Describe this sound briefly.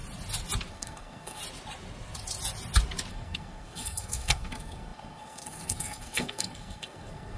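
Rough Rider pocket knife blade whittling a pine stick: a string of short, irregular scraping cuts as shavings are sliced off.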